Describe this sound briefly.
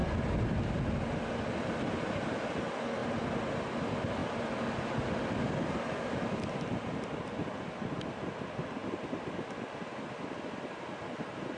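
Koldfront 12,000 BTU through-the-wall air conditioner running, its fan blowing air steadily.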